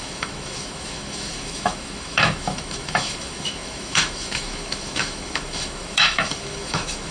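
Wooden rolling pin knocking and rolling on a pastry board as dough is rolled out and turned: several sharp, irregularly spaced clicks and taps, the loudest about six seconds in.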